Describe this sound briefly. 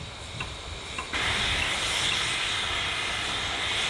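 Rebuilt Bulleid West Country Pacific steam locomotive standing with steam hissing steadily.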